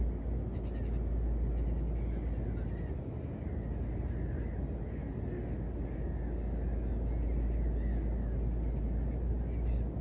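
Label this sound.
birds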